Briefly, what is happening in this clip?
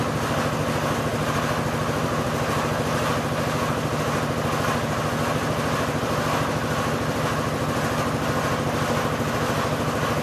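Bore-well drilling rig running steadily at constant speed, its 6.5 hp petrol engine turning the drill string, with no change in pitch or level.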